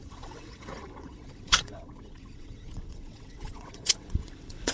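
Low rumble of water and wind around a small fishing boat at sea, with three sharp clicks or knocks (about two seconds in, at four seconds, and near the end) and a dull thump just before the last click.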